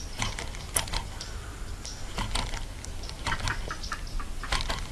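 Light, irregular clicking and ticking from a baitcasting reel and fishing rod being worked during a retrieve.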